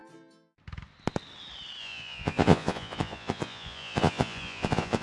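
Fireworks going off: a string of sharp cracks and bangs starting about a second in, with several whistles that slide down in pitch, one after another.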